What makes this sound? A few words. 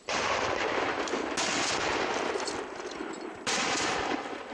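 shotgun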